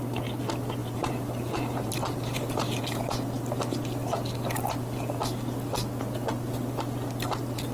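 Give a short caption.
Close-miked chewing of roe-stuffed squid (komochi yariika).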